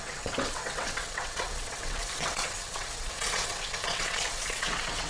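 Hot oil sizzling in a frying pan around a whole fried parrot fish, a steady hiss with scattered sharp pops and crackles.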